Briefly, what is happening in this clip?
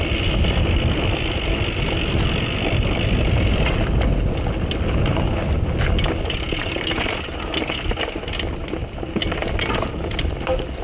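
Mountain bike descending a dirt singletrack: the rear hub's freewheel ratchet buzzes in stretches while coasting, cutting in and out as the rider pedals, over tyre and wind rumble.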